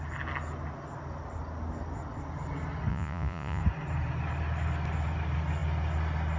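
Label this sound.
hum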